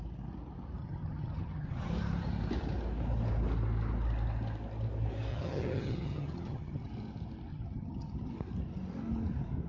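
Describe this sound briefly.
Wind rushing over the microphone of a moving bicycle.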